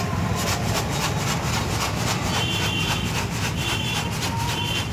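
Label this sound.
food mixing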